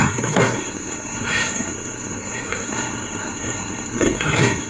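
Light plastic and cardboard knocks and scrapes as a plastic bowl, and later a paper sheet, are lifted off the top of a cardboard-box incubator. They come in two short bursts, just after the start and about four seconds in, over a steady faint high whine.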